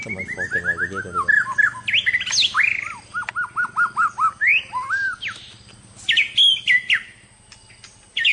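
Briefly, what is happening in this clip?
White-rumped shama (murai batu) singing: a run of varied whistled phrases with rising and falling glides and quick trills.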